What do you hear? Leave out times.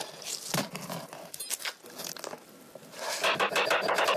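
Close-up food-preparation sounds: a metal spoon scraping soft cream cheese from a plastic tub, and plastic cling film crinkling and tearing as it is pulled over an avocado-topped salmon roll. These come as irregular short bursts.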